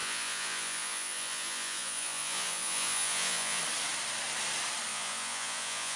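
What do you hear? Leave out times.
Supercharged modified pulling tractor running flat out under load through a pull.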